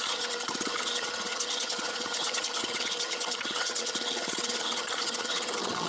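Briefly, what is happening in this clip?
Hands rubbing over the leather of a Wilson A2K baseball glove in quick, short scrubbing strokes.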